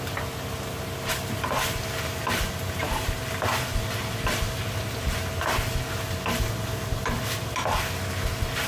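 Wooden spoon stirring chopped fresh tomato into browned minced beef in a non-stick pan, with irregular knocks and scrapes of the spoon against the pan over a light sizzle and a steady low hum.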